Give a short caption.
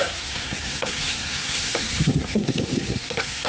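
Vegetables stir-frying in a frying pan on a portable gas stove.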